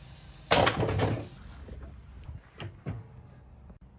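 Small rubber-tyred sack-truck wheels thrown down onto a workbench: one loud thud with a short clatter dying away, about a second in, then a few lighter knocks.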